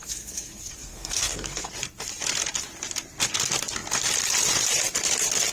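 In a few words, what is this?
wipe packet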